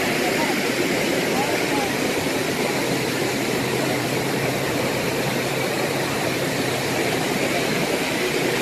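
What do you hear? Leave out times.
Water rushing steadily through the open sluices of a canal lock gate as the lock chamber fills.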